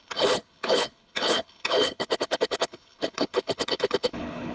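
Hand file rasping across a small metal part held in a small lathe's collet. It starts with about five slow strokes half a second apart, then quicker short strokes at about six a second, and stops a little after four seconds in.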